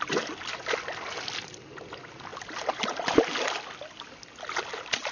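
Bighead carp thrashing and splashing at the water's surface beside a landing net while being played in, a run of irregular splashes with a sharper, louder splash about three seconds in.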